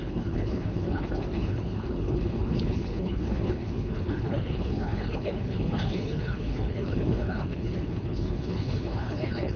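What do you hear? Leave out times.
Vande Bharat Express electric multiple unit running at speed, heard inside the passenger coach: a steady low rumble, with indistinct passenger voices in the background.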